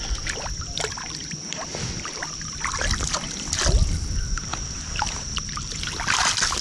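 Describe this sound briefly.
Hooked fish splashing and thrashing at the water's surface as it is played in on a fly line.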